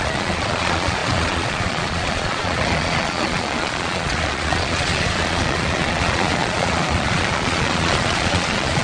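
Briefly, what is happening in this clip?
Small waves lapping and splashing against shoreline rocks, a steady wash of water.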